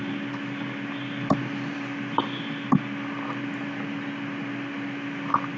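Four sharp clicks of a computer mouse, spaced irregularly, over a faint steady electrical hum and hiss.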